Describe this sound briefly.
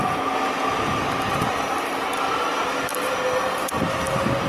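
Trenitalia Jazz electric multiple unit pulling away, with a steady electrical hum and a motor whine that rises slowly in pitch as it accelerates.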